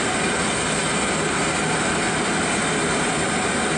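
A glassworking bench torch's flame burning with a steady, even rushing noise.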